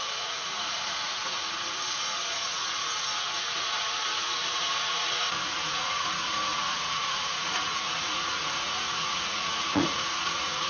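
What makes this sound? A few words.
band saw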